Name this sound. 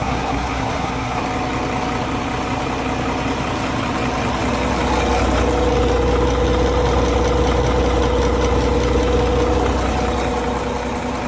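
diesel engine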